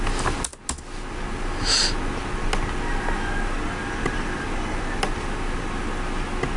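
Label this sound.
computer mouse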